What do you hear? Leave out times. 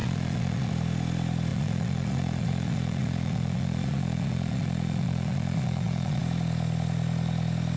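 Audi A4 allroad B9's 2.0 turbo four (EA888 Gen 3), straight-piped through a catless downpipe and a Vibrant Street Power muffler. It starts up in a parking garage.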